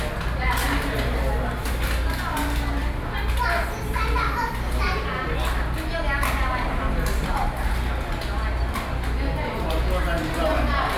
Beitou - In the restaurant
Noisy restaurant, Sony PCM D50, Binaural recordings